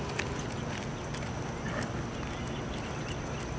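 Footsteps of a person and a dog walking on asphalt: light, irregular clicks of shoes and claws on the pavement over steady outdoor background noise.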